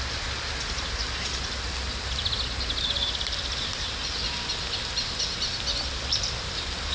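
Outdoor background: a steady low rumble under a faint hiss, with faint high bird chirps, including a quick trill about two and a half seconds in and more chirps near the end.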